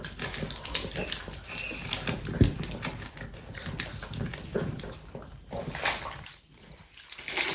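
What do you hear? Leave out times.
Pug eating food from a bowl.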